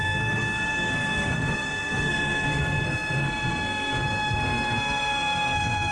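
A 2205 2300 kV brushless motor spinning a 5045 propeller, making a steady high-pitched whine that sags slightly in pitch toward the end. Rough wind rumble on the plane-mounted microphone runs under it.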